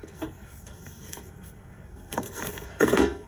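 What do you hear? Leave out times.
Cardboard product boxes handled and turned over on a cloth-covered surface: scattered light taps, scrapes and rustles.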